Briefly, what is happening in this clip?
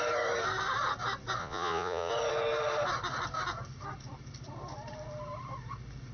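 Bantam chickens clucking in quick succession.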